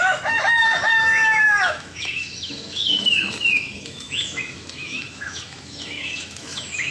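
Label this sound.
rooster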